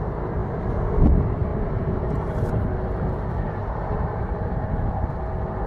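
Engines of a twin-engine wide-body jet airliner on the runway, heard from afar as a steady rumble with a faint whine. A low thump comes about a second in.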